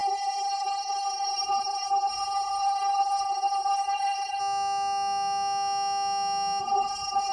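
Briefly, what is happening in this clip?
A buzzer-like tone held unbroken at one unchanging pitch, rich in overtones.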